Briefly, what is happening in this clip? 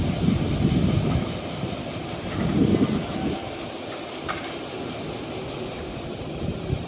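Nankai 7100-series electric commuter train standing at a station platform.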